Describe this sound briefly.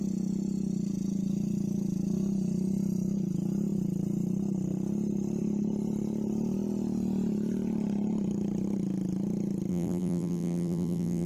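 Small motorcycle engine running under load as a cassava-hauling motorbike with loaded side panniers moves over rough field ground.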